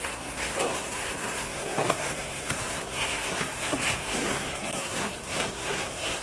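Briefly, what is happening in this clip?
Sliced buffalo meat strips being mixed in a bowl with a marinade of thick soy sauce and corn flour: faint, irregular small clicks and rustles throughout.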